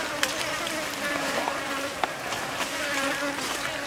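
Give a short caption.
A flying insect buzzing close by, its pitch wavering, with a few small clicks.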